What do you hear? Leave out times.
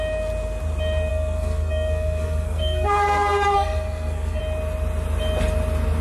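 DB Cargo class 290 diesel-hydraulic shunting locomotive approaching, its engine growing steadily louder as it nears.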